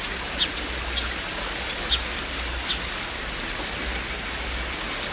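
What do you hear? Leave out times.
Birds calling outdoors.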